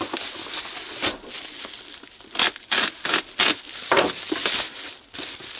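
Plastic bubble wrap crinkling and crackling as it is pulled off and folded back from a cardboard box by hand, with a run of sharp crackles about halfway through.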